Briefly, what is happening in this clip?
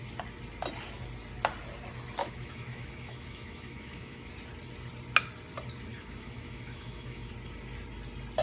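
Tomato sauce being stirred with a ladle in a stainless-steel saucepan over a steady low hiss.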